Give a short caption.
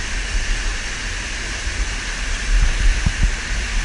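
Steady rush of a waterfall cascading down a rock canyon.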